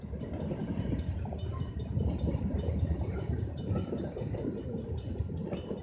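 Freight train cars, covered hoppers and tank cars, rolling past a grade crossing: a steady rumble with wheels clicking over the rail joints.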